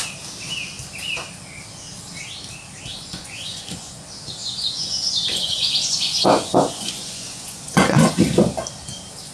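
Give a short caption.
A bird chirping and twittering in repeated short phrases, with sharp knocks and handling noises on the table between them.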